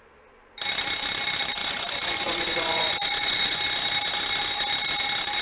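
Electric fire-alarm bell of an automatic fire alarm system starts ringing suddenly about a second in and keeps up a loud continuous ring, set off by a fire test at the control receiver.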